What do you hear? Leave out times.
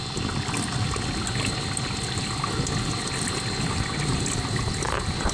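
Whirlpool ADG 2020 FD dishwasher running, with water trickling steadily inside it over a low hum. The machine has a leaking motor diverter valve, the fault behind its F6 E4 error.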